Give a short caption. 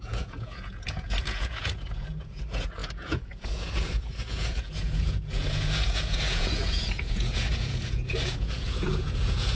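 A person biting into and chewing a burger close to the microphone, with the paper wrapper rustling and crinkling in the hand.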